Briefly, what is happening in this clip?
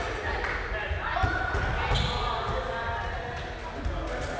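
Dodgeballs being thrown and bouncing and thudding on a wooden gym floor, with scattered short impacts throughout, over players' voices calling out. The sound echoes in a large gymnasium.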